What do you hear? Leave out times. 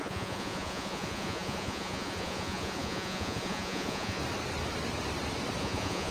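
The Aare river rushing through a narrow rock gorge: a steady, even noise of fast-flowing white water that changes slightly in level several times.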